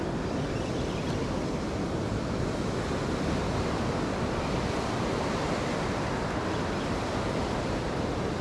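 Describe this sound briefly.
Surf breaking and washing up a sandy beach, a steady loud rushing noise.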